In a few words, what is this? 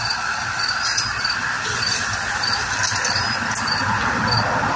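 insects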